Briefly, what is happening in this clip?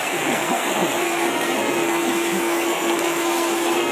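Shallow river water running over rocks, with a steady electrical hum that cuts in and out several times as the electric fishing rig is switched on and off.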